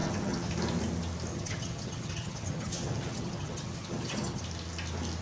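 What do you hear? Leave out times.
Potato fries deep-frying in hot oil in a karahi: a steady sizzle with fine, rapid crackling pops. A low steady hum runs underneath.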